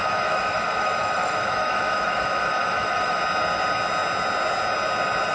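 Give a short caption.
Handheld heat tool running steadily.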